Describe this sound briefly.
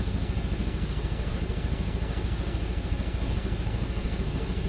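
Old school death metal: distorted guitar and bass over programmed drums, driven by a very fast, even kick-drum pulse.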